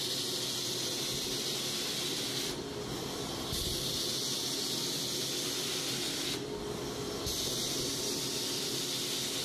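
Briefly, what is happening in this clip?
Hot water extraction machine running: a steady motor hum under a loud hiss from the stainless upholstery tool drawn across the sofa fabric.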